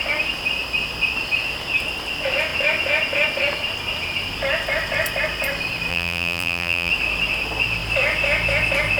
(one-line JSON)
{"title": "TaoMi Li., 綠屋民宿桃米里 - Late at night", "date": "2015-04-28 23:22:00", "description": "Frogs chirping, at the Hostel, Sound of insects, Late at night, In the parking lot\nZoom H2n MS+XY", "latitude": "23.94", "longitude": "120.92", "altitude": "503", "timezone": "Asia/Taipei"}